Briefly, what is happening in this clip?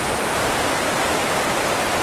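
Fast mountain stream rushing over boulders: a loud, steady rush of white water that starts suddenly.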